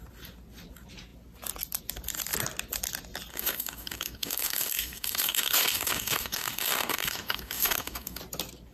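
Foil wrapper of a Panini Mosaic trading-card pack being torn open by hand and crinkled. A run of tearing and crackling starts about a second in and lasts several seconds, loudest in the middle.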